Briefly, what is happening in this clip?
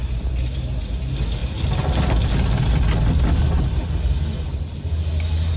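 Gondola cabin travelling along its cable, heard from inside.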